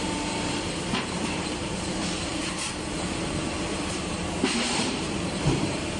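Steady running noise of hydraulic sink-pressing machinery on a stainless steel sink production floor, with a few sharp metallic knocks and clanks from stainless steel sink pressings being handled, the loudest about four and a half seconds in.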